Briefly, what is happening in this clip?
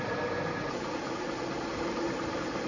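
Metal lathe running steadily while its tool cuts an external trapezoidal thread on a metal shaft.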